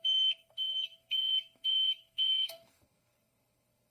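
APC Smart-UPS 700's alarm beeper sounding a high, steady-pitched beep about twice a second, five times, then a click as it stops. The owner takes the beeping for some sort of test triggered by holding the power button.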